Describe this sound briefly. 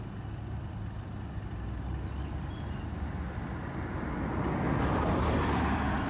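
Road traffic: a car passes close by.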